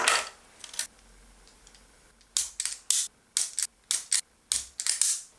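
Flush cutters snipping and stripping a micro servo's thin wires. One loud snip comes near the start, then a quick run of about ten sharp clicks and snaps over the last three seconds.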